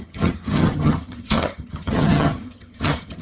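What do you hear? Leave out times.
A cardboard case being handled and opened.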